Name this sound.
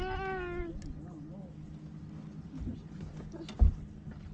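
voice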